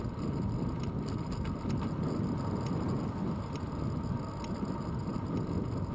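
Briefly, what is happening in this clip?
Wind buffeting the microphone and road rumble from a bicycle rolling along asphalt, picked up by a handlebar-mounted camera: a loud, steady, mostly low-pitched rush.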